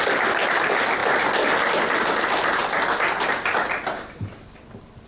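Audience applauding, a dense patter of many hands clapping that thins out and fades away about four seconds in.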